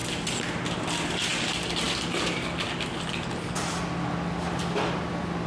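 Food and packaging being handled on a kitchen counter: rustling with a few light knocks, over a steady low hum.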